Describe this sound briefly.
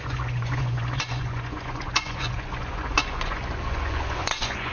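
Coconut milk simmering around tilapia in a metal pan, bubbling with frequent sharp pops over a low steady hum.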